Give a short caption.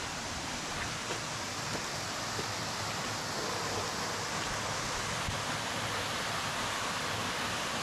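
Waterfall rushing: a steady wash of falling water that slowly grows louder.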